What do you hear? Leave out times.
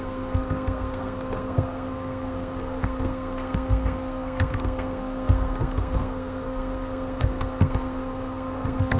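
Computer keyboard being typed on in short, irregular runs of keystrokes, over a steady hum.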